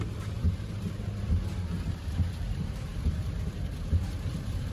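Low, steady rumble of a car driving, heard from inside the cabin, with a soft low thump a little more often than once a second.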